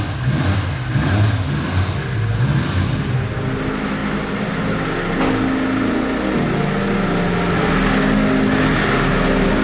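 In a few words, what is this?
car engine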